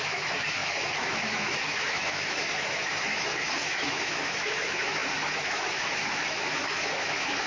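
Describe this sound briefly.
Water running and splashing steadily into a fish pond, with a faint low hum underneath.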